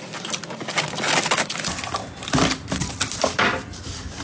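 Scissors cutting the packing tape on a corrugated cardboard box, then the box flaps being pulled open: crackling cardboard and tape with several sharp cracks and knocks, the loudest about two and a half seconds in.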